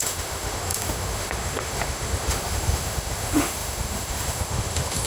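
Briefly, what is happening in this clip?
Wind buffeting a phone microphone outdoors as an uneven low rumble.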